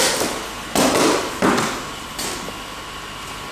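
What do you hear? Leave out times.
Footsteps on wooden floorboards, several irregular steps with a short echo after each, over a steady hiss and a faint high hum.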